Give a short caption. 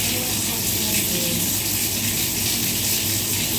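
A steady hiss at an even level, with a faint low hum under it.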